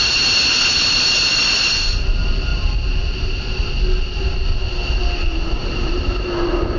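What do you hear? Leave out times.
A JASDF F-15J fighter's Pratt & Whitney F100 turbofans during engine start.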